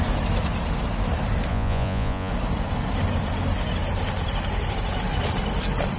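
A 1/10-scale RC rock crawler creeping over a boulder, its motor and drivetrain faint under a steady high insect trill and a low rumble. A sharp click or two near the end.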